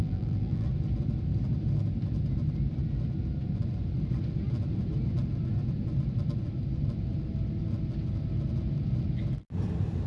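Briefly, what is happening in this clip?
Steady low rumble of a Boeing 777-300ER's engines and airflow as heard inside the passenger cabin in flight.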